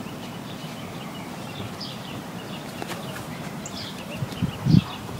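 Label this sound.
birds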